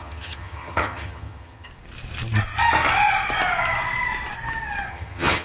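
A rooster crows once: one long call, beginning about two seconds in and sinking in pitch as it fades near the end. Scattered clicks from a screwdriver driving the screws of an alarm padlock's battery cover sound around it.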